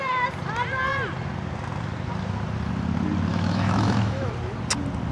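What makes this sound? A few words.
vehicle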